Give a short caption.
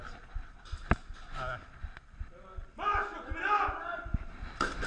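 Indistinct men's voices calling out among airsoft players, broken by scattered sharp knocks and clicks.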